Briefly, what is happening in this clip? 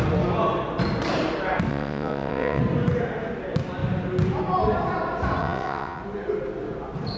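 A basketball bouncing several times on a hardwood gym floor as a player dribbles at the free-throw line, over voices talking in the gym.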